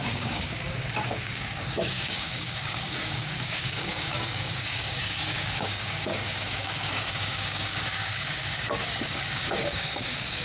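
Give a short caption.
Wooden spoon stirring and scraping mashed potatoes with milk in a pan over steady sizzling, with scattered small clicks of spoon on pan.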